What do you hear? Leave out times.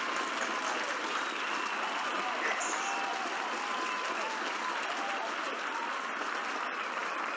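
Sustained applause from many people clapping, steady and even throughout, with faint voices mixed in.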